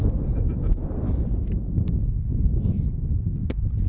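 Wind buffeting the microphone: a loud, steady low rumble, with one sharp click near the end.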